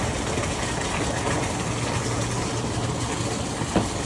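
A steady low mechanical hum under a rushing wash of noise, with one faint click near the end.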